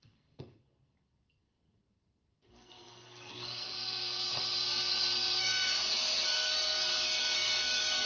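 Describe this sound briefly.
A couple of faint clicks.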